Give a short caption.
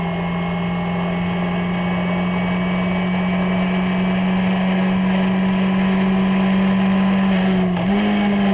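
Skip Barber formula race car's 2.0-litre SOHC four-cylinder engine at full throttle, heard onboard. It climbs slowly in pitch and drops sharply at each upshift.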